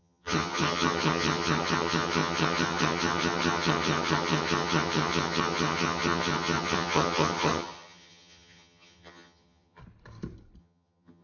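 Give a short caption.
Tokyo Marui AA12 electric airsoft shotgun, fitted with an M90 upgrade spring and a Nuprol high-torque motor, firing fully automatic: the gearbox cycles in rapid, even shot after shot. It comes in three bursts.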